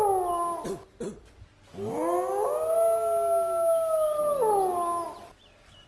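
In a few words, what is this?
howl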